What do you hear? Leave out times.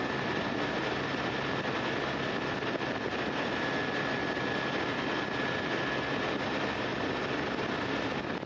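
Steady engine and rotor noise heard inside a small helicopter's cabin in flight.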